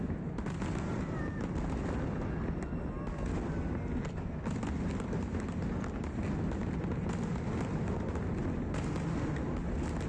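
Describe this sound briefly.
Aerial fireworks display: many shells bursting and crackling in rapid, overlapping succession, a continuous barrage with no pauses.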